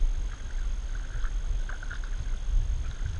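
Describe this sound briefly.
Kayak being paddled through still water: paddle blades dipping and dripping in an irregular rhythm over a steady low rumble.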